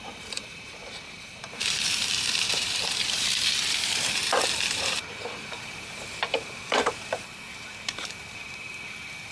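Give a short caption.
Cooking in a pan: scattered clicks and taps of a utensil against the pan.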